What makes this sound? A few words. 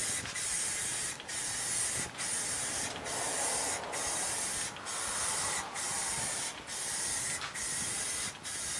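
spray paint can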